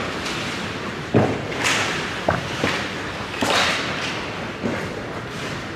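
Ice hockey play around the net: skate blades scraping and hissing on the ice, with several sharp knocks of sticks and puck, the loudest about a second in.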